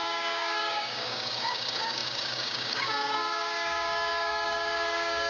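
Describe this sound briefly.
Diesel locomotive air horn, a steady multi-note chord, blown in four blasts: long, long, short, long. This is the standard grade-crossing signal, from the lead GM G26CU of an approaching freight train.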